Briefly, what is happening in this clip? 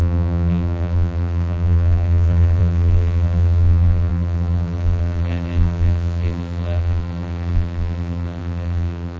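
A vehicle engine idling close by.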